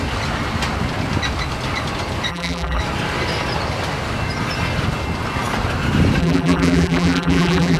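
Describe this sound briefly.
Freight train of tank cars rolling past at a level crossing: a steady rumble and clatter of steel wheels on the rails.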